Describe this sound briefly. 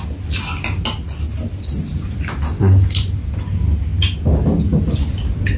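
Metal chopsticks and spoons clicking and scraping against bowls and a metal tray during a meal, with chewing and mouth sounds.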